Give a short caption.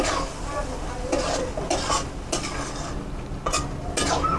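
Flat metal spatula stirring a thick yogurt and poppy-seed curry in an aluminium kadai.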